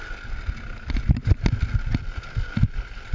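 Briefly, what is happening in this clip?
A Yamaha 250 two-stroke enduro motorcycle's engine running on a rough off-road trail, heard on board, with frequent knocks and thumps.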